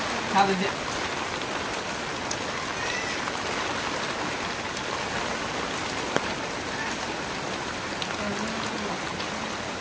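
Steady rain, an even hiss with scattered drop taps throughout. There is a single sharp tap about six seconds in.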